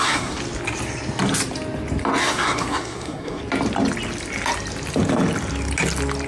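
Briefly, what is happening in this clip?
Metal spoon and fork clinking and scraping against a frying pan as cooked pasta is stirred into a thick white sauce.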